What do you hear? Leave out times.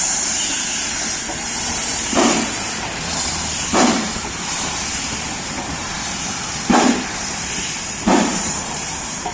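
Gr-332, a 1951 narrow-gauge steam locomotive under steam.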